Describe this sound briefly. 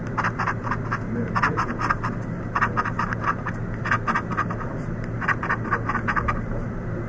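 Scratch-off lottery ticket being scratched, its coating scraped away in runs of quick short strokes with brief pauses between the runs.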